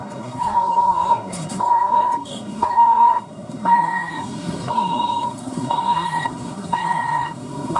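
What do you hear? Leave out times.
Motorcycles and other road vehicles crossing a railway level crossing.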